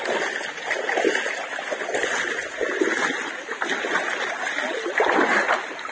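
Shallow, muddy creek water splashing and sloshing unevenly, with a few louder splashes about one, two and five seconds in.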